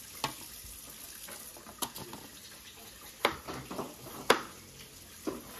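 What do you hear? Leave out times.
Water running from a tap into a sink as hands are washed.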